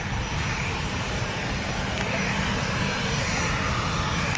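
Jet airliner engines running, a steady rumble with a faint whine that grows slightly louder.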